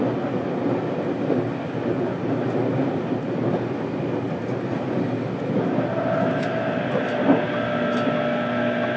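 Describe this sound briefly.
787 series electric train running, heard inside a passenger compartment of a motor car: a steady rumble of wheels on rail.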